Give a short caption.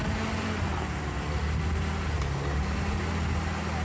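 Engine of a vintage 4x4 running at low revs, its speed rising and falling several times.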